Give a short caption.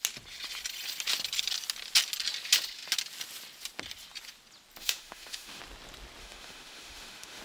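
Steady rain pattering on the campsite and tent fabric, with scattered sharp clicks and knocks.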